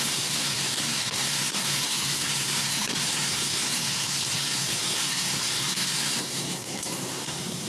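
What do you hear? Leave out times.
Wood fire in a small tent stove crackling.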